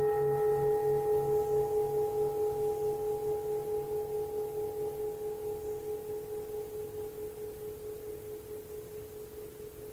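A singing bowl struck once about a third of half a second in, ringing on in one low tone with fainter higher overtones and slowly fading, its loudness wavering in a steady pulse.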